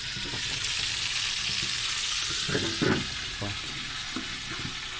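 Hot oil sizzling steadily under lidded frying pans, hot dogs and eggs frying in two pans at once. A sharp knock about three seconds in, with a few fainter ones around it.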